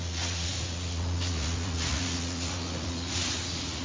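Straw bedding rustling and swishing as it is forked up and shaken out, in repeated swishes about once a second, over a steady low hum.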